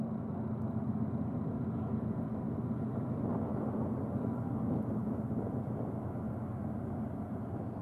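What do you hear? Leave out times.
Steady low rumble of diesel locomotives mixed with road traffic.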